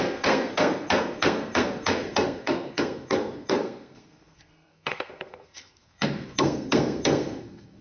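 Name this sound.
hammer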